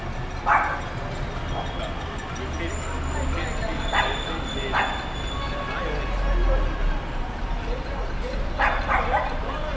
R. Paulo Orozimbo - Cambuci, São Paulo - SP, 01535-000, Brazil - Panelaço (Pot-banging protest) - Fora Bolsonaro! - 20h
Panelaço contra o presidente Jair Bolsonaro. Gravado com Zoom H4N - microfones internos - 90º XY.
Pot-banging protests against president Jair Bolsonaro. Recorded with Zoom H4N - built-in mics - 90º XY.
Região Sudeste, Brasil, 18 March, 20:00